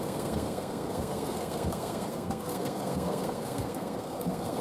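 Heavy thunderstorm rain pelting a vehicle, heard from inside: a steady rush of rain with many small scattered taps of drops striking.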